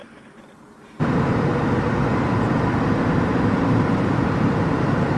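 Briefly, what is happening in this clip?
Land Rover Defender Td5 heard from inside the cabin at highway speed.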